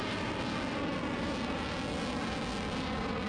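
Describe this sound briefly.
F/A-18 Hornet's twin jet engines, a loud, steady roar with a faint whine drifting slightly in pitch as the fighter flies its display in landing configuration.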